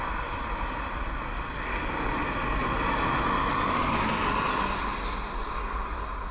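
A car passing close by on the road: its tyre and engine noise swells to a peak about four seconds in, then fades. Under it runs a steady wind rumble on the microphone of the moving bicycle.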